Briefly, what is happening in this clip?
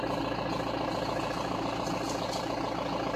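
A vehicle engine idling with a steady, even hum that does not rise or fall.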